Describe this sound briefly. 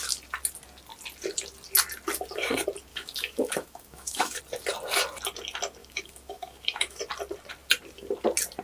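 Wet chewing, sucking and smacking as soft, sticky meat and skin are gnawed off a roasted pork knuckle (Schweinshaxe) bone: a dense, uneven run of short clicky mouth sounds.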